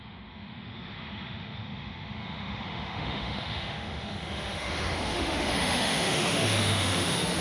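Airbus A400M's four turboprop engines and propellers droning as it approaches low, growing steadily louder to a peak as it passes overhead about six and a half seconds in, then easing off.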